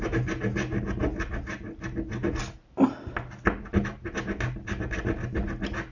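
Rapid rubbing strokes scraping the coating off a paper scratch-card lottery ticket, with a short break about two and a half seconds in.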